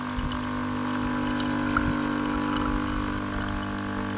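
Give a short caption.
Nescafé Dolce Gusto capsule coffee machine brewing, its pump giving a steady buzzing hum as coffee runs into the mug.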